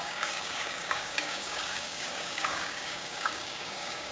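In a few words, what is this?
frying chicken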